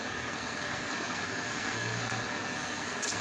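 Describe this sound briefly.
Stick (arc) welding on steel: a steady crackling hiss from the arc.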